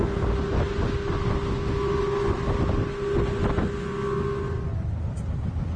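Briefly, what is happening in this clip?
Motorboat engine running at a steady speed, with wind buffeting the microphone.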